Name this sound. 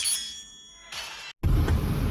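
video game gunfire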